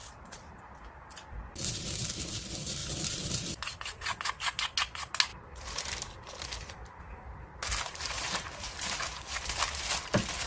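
Kitchen scissors snipping green chili peppers over a stainless steel bowl, then a plastic-gloved hand rubbing and crinkling as it mixes seasoned vegetables in the bowl. There is one sharp click about ten seconds in.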